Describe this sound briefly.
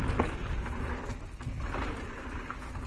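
Mountain bike riding down a dirt trail: tyres rolling on loose dirt with the bike rattling over bumps, a few sharp knocks, and wind rushing over the camera microphone.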